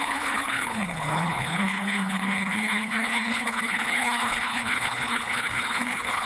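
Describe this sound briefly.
30cc two-stroke petrol engine with a tuned pipe, running in an RC catamaran racing boat and heard from an onboard camera.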